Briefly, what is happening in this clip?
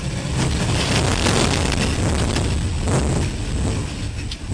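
Loud, continuous rumble of a train on the move, with wind buffeting a camera mounted on the front of the locomotive.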